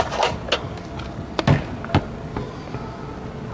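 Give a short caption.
Hard clear plastic prize capsules clacking and knocking against each other and the claw machine's prize chute as they are taken out by hand.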